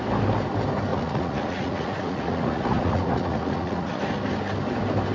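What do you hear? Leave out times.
Empty concrete mixer running with its drum turning, heard close to the drum.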